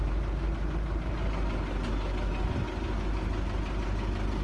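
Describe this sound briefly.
A light crane truck's diesel engine running steadily to drive its hydraulic crane as it lifts a truck engine hung on a chain.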